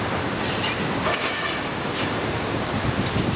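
Large tracked hydraulic excavator (Komatsu PC350 class) with its diesel engine running steadily, and a few sharp knocks from the machinery.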